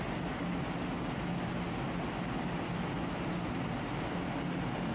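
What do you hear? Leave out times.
Korail RDC Mugunghwa diesel railcar standing at the platform with its engines idling: a steady, even drone with a low hum that does not change.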